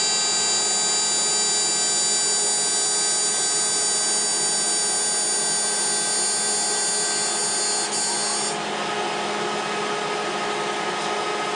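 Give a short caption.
Welding arc on aluminum tubing, buzzing in three long stretches with short breaks between beads, over a steady machine hum.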